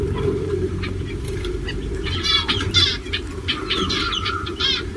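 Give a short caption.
Zebra finches chirping: many short, high calls in quick succession.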